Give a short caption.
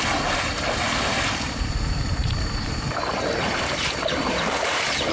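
Pond water sloshing and splashing as a person wades through it and pushes a bamboo-framed push net along.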